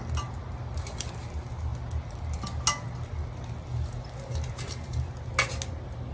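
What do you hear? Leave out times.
Charcoal briquettes picked one at a time from a metal chimney starter with metal tongs and set on a cast iron Dutch oven lid: light, irregular clinks and clacks of tongs and briquettes, over a steady low hum.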